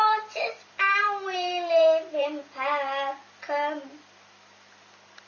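A young girl singing unaccompanied: a few short notes, then a long phrase falling in pitch, stopping about four seconds in.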